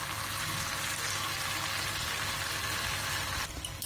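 Diced vegetables and cubed meat sizzling in a frying pan as a wooden spoon stirs them. The steady sizzle cuts off sharply near the end.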